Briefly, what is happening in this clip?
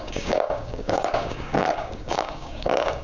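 Crunchy chewing of broken slate bar pieces close to the microphone.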